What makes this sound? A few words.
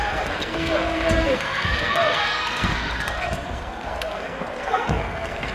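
voices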